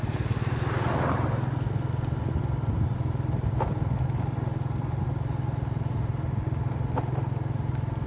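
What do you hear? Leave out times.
Motorbike engine running steadily on the move.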